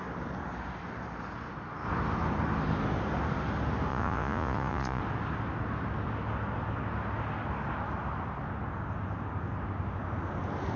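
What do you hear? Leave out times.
A Boeing 747-400's four jet engines at takeoff power on the runway, heard from a distance as a steady rumble with a low hum.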